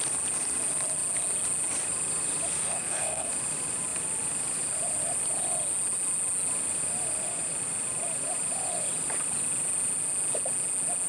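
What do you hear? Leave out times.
Insects trilling steadily in one high shrill band.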